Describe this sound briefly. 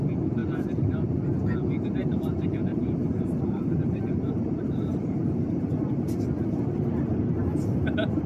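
Airliner cabin noise: a steady low roar of engines and rushing air, with passengers' voices talking faintly over it.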